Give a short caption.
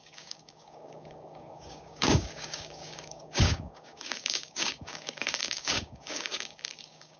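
Hands squeezing and pressing glossy slime, making irregular sharp pops, clicks and crackles as trapped air is squeezed out.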